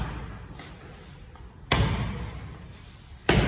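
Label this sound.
boxing gloves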